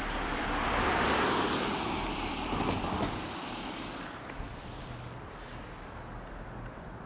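A car driving past on the street. Its tyre and engine noise swells to its loudest about half a second in, then fades as it moves away, dying down by about three and a half seconds in.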